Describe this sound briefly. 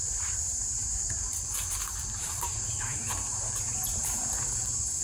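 Steady high-pitched insect drone over a low rumble, with scattered short clicks.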